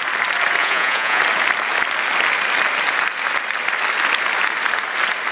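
A large audience applauding steadily: many pairs of hands clapping in a dense, continuous patter.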